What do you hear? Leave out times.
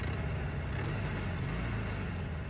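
Harley-Davidson XL1200 Custom Sportster's air-cooled 1200 cc V-twin idling just after starting.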